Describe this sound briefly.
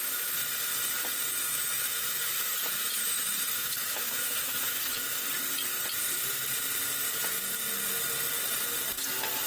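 A 3/8-inch twist drill in a machine spindle drilling a through hole in aluminum. The spindle runs with a steady high whine and hiss of cutting. A few light clicks come through, and the level dips briefly a few times as the feed eases.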